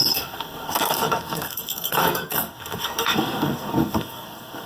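A metal fork clinking and scraping on an enamelware plate while eating, several short sharp clinks about a second apart, getting fainter near the end.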